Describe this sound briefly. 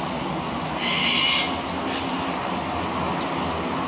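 Steady rain falling, with a sulphur-crested cockatoo giving harsh screeches.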